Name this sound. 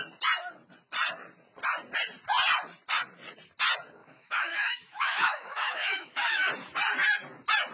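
dog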